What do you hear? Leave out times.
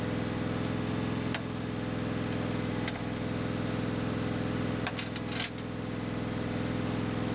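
Ingersoll 7020L tractor engine running steadily in place.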